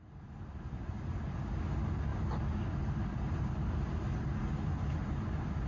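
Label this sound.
airliner cabin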